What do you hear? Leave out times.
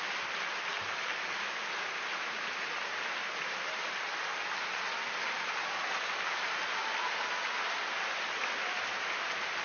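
Large concert-hall audience applauding steadily, a dense even clapping.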